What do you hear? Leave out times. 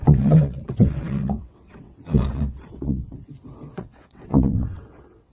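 Irregular low knocks and rubbing, in about six separate bursts, from hand work around a sailboat's centreboard winch and its wire.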